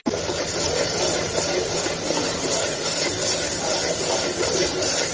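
Spiced onion-tomato masala frying in a pressure cooker while being stirred with a wooden spatula: a steady, even sizzle.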